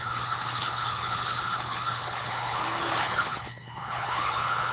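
Small DC gear motors of a DFRobot 4WD robot platform whining as it drives, the pitch wavering up and down with the motor speed. The whine cuts out a little past halfway and starts again soon after.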